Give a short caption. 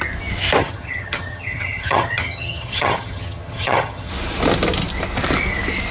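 Chef's knife cutting red onion and carrots on a wooden cutting board: irregular knocks of the blade striking the board, some strokes much louder than others.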